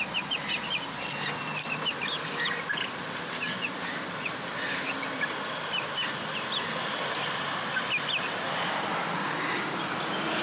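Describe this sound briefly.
Young chickens softly cheeping and clucking.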